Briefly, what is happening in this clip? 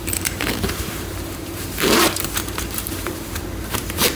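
Zipper of a plush fabric backpack being pulled open.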